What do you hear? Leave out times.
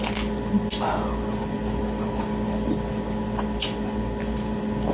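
Eating a freeze pop from its plastic sleeve: scattered wet mouth clicks, slurps and plastic sleeve crackles, with a few sharper clicks standing out, over a steady low hum.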